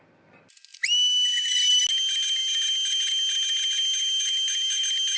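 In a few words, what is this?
CNC spindle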